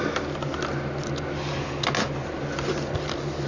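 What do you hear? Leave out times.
Plastic shrink-wrap being torn and crinkled off a Blu-ray case.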